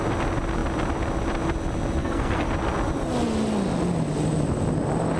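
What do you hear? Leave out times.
TBS Discovery quadcopter's electric motors and propellers whining steadily with heavy wind rush, heard from the onboard camera.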